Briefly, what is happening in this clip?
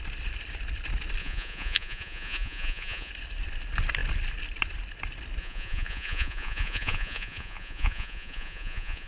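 Mountain bike rolling fast down a loose rocky gravel trail: steady wind rumble on the microphone, tyres crunching over stones, and sharp knocks and rattles as the bike hits rocks a few times.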